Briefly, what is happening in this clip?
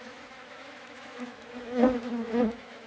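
Flies buzzing, the drone wavering in pitch and swelling loudly now and then as they pass close.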